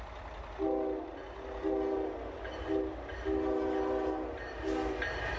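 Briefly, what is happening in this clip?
Freight trains rolling past on jointed track, in several cut-together clips.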